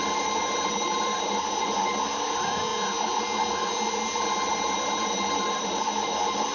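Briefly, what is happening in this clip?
CNC router spindle running at high speed with a fine tapered carving bit, cutting a relief with a steady, many-toned whine.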